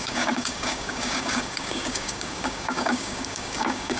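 Scraping the last of the body filler out of a metal filler tin: a sharp click about two-thirds of a second in, then scattered light scrapes and taps against the tin.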